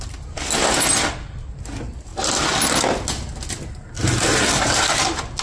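Metal motor parts rattling and scraping in three short bursts, each about a second long, as a golf cart electric motor's armature and bearing housings are handled on a workbench.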